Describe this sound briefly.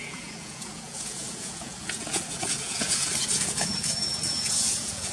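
Macaques scrambling over a plastic tarp: a run of scratchy rustles and knocks.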